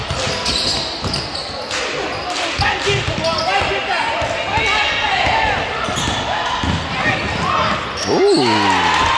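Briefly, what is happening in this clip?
A basketball being dribbled on a hardwood gym floor, with sharp bounces echoing in a large hall.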